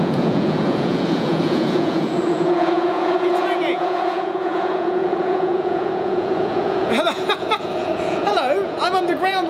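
London Underground Jubilee line train running through a deep tunnel: really noisy, a constant rumble and rush with a steady humming tone that comes up a couple of seconds in. A man's voice starts talking over it about seven seconds in.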